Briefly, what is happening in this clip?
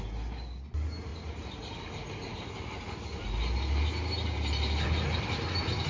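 Heavy diesel earthmoving machinery working under load, the engine rising and falling in pitch several times, with faint metallic squeals over the running.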